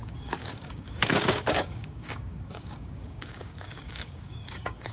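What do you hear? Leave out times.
Gloved hands handling a rusted-out exhaust muffler hanger and bracket at the muffler: scattered small metal clicks and scrapes.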